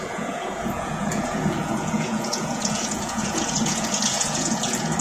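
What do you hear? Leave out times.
Hot oil sizzling steadily as a potato-stuffed maida patty deep-fries in a steel kadai.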